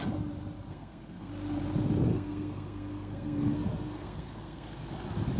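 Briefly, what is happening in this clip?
JCB 3DX backhoe loader's diesel engine running as the machine drives through a shallow river, with water rushing and splashing around its wheels. A steady low engine note comes and goes.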